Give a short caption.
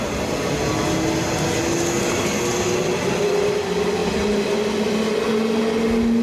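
JR East 189 series electric train pulling away and running past, its traction motors whining and rising steadily in pitch as it gathers speed, over the rumble of wheels on rail.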